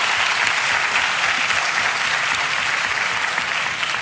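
Audience applauding at the close of a conference talk, a dense, steady clapping that begins to thin out near the end.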